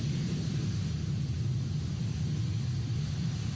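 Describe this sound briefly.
Atlas V rocket's RD-180 first-stage engine firing during ascent: a steady, deep rumbling noise that stays even throughout.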